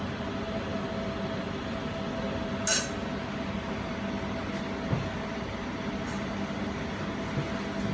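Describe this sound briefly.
Jewelry laser welding machine humming steadily while its power supply starts up.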